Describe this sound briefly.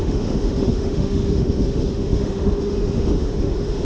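Steady wind noise on a hood-mounted GoPro and road noise from an Audi R8 cruising at freeway speed, with a constant drone underneath at an unchanging pitch.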